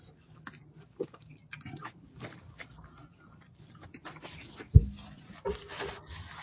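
Close-miked eating sounds: a burrito being bitten and chewed, with small clicks and handling noises and a single low thump about four and a half seconds in.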